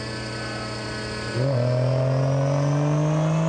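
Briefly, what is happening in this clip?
Turbocharged BMW N55 straight-six of a big-turbo 435i running on a chassis dyno.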